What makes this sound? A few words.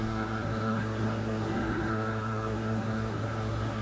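humming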